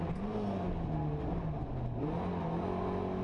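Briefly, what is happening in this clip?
Opel Kadett E rally car's 1.6-litre 16-valve engine, heard from inside the cabin, revving hard through the gears with its pitch rising and falling over and over.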